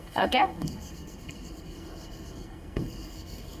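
A marker writing on a board: faint scratching strokes with a few small ticks.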